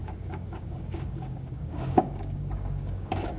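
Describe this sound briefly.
Light clicks and knocks of hand work at the oil pan's drain plug.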